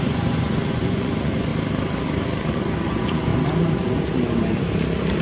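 Steady low hum of a motor vehicle engine running, with a few sharp clicks near the end.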